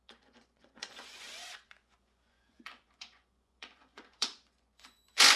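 Hand tools clicking and clinking on the metal parts of a dirt bike during a teardown: a scatter of sharp clicks and short bursts of noise, the loudest about five seconds in.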